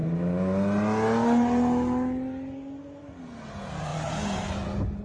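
Subaru boxer engines accelerating past one after the other: a blue Impreza RS with a swapped six-cylinder engine and a white STI with its turbo four. The engine note climbs for about three seconds, drops, climbs again, then holds steady near the end.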